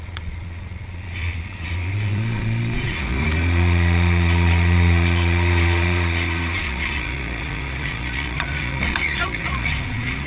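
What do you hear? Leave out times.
Side-by-side UTV engine running at a low, steady speed.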